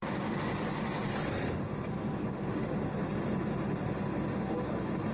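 Diesel railcar engine idling at a standstill, a steady low rumble heard inside the passenger cabin. A high hiss over it stops about one and a half seconds in.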